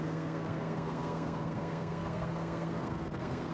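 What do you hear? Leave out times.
Bass boat outboard motor accelerating.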